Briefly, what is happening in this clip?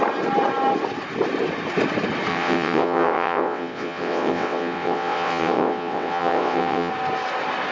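Diesel locomotive hauling a long passenger express train past, with a steady running rumble.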